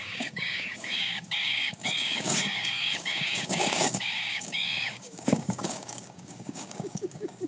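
A dog chomping a plush toy's squeaker, giving a quick run of high squeaks that bend in pitch, about two a second, for the first five seconds. Crinkling wrapping paper runs under and after the squeaks.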